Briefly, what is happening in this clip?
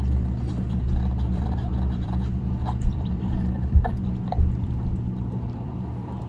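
Pomchi dog chewing and gnawing a red rubber gorilla chew toy: irregular clicks and crunches of teeth working the rubber.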